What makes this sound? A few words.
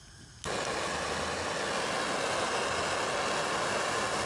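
propane torch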